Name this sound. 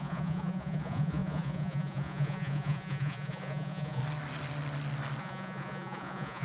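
propeller aircraft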